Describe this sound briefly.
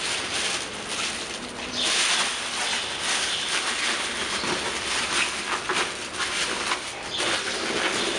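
Large air-filled clear plastic bags crinkling and rustling as they are handled and squeezed, a dense irregular crackle of plastic film.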